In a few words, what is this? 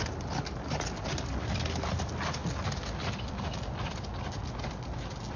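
horse hooves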